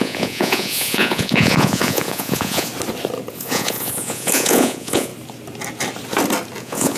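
Toy packaging being handled and pulled at: irregular crinkling and rustling of the box and its packing, with small knocks, coming in clumps and dying down over the last few seconds.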